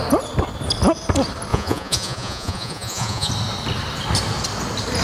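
A basketball being dribbled on a hardwood gym floor: repeated sharp bounces, irregular in pace, with sneakers squeaking on the court.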